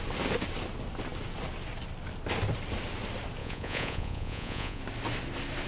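Plastic trash bags and paper rustling and crinkling as they are pulled about and shifted by hand, with several sharper crackles.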